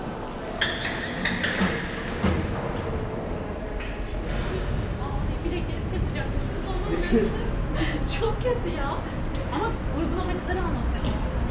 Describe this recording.
great long corridor halls of the ITU architecture building